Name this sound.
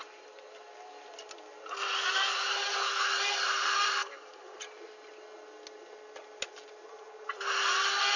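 pressure washer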